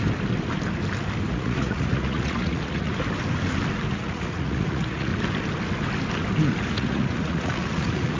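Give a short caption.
Wind buffeting the microphone in gusts over choppy river water lapping, with a low rumble underneath.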